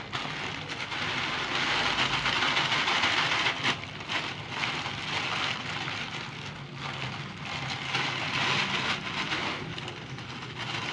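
Plastic bags crinkling and rustling as crushed dry egg noodles are shaken out of a noodle packet into a clear plastic bag, the hard noodle bits rattling and pattering against the plastic. The loudest part is a quick run of shakes about two and a half seconds in.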